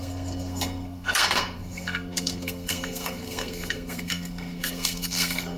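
A few faint clicks and a short scrape as hands work fusible-link wires and terminals into place in a car's fuse box, over a steady low hum.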